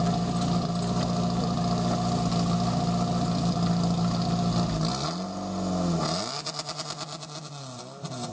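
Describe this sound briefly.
Portable fire pump engine running hard.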